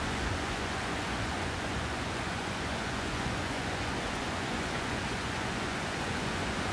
Hiddenseer Str., Berlin, Germany - Summer Thunder Storm, 55min - with baby, drums, magpie
Warm, unsettled weather. This is almost one continuous recording but a prologue and epilogue have been added to give a rounder picture of the storm's effect on Hinterhof life. The prologue - 0'00"/1'57" with baby and thunder - occurred about 10min before the rain started and the epilogue - 53'02"/55'23" with magpie and water drips - took place about 50min after it had finished. In between it's one take. The loudest thunder clap at 42'04" - much closer than all the rest - is heavily overloads the original recording. For this upload I've reduced its level. The distortion is still there but less obvious and doing this means that the rest of the recording can be brought up to a more consistent level.
Deutschland, 2 August 2019, ~16:00